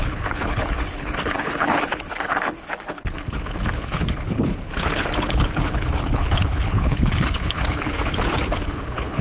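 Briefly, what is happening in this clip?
Wind rushing over a helmet-mounted camera's microphone during a fast downhill mountain-bike ride on dirt singletrack, with frequent knocks and rattles from the bike hitting bumps and rocks.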